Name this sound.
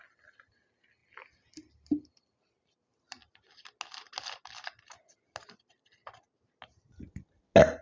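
soda pouring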